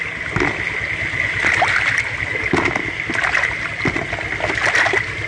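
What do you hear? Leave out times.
Shallow muddy stream running steadily, with a hand splashing in the water and small knocks and splashes as plastic toys are picked out of it.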